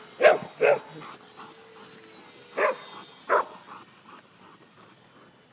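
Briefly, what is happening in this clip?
Dogs barking in short, separate barks, singly or two or three close together, scattered throughout with quiet gaps between: excited barking as they chase a small radio-controlled airplane.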